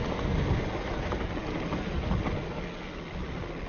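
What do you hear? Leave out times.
Wind rushing over an action camera's microphone and mountain bike tyres rolling fast over a dry dirt trail.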